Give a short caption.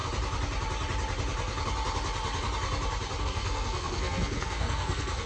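Starter motor cranking a 2023 Dodge Charger Scat Pack's 6.4-litre HEMI V8 with the throttle floored (clear-flood mode), so the engine turns over steadily without firing while it builds oil pressure on fresh oil.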